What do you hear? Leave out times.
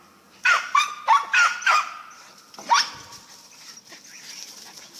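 Squirrel dogs barking treed at the base of a tree.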